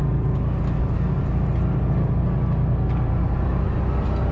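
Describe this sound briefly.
Engine of a side-by-side utility vehicle running steadily under load as it climbs a steep dirt track, heard from inside the open cab.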